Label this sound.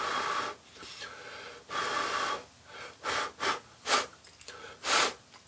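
noodle slurping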